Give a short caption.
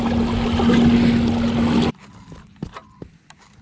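Fishing kayak running under motor.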